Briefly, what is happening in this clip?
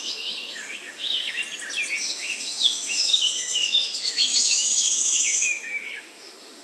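Many birds chirping and singing, with overlapping quick calls.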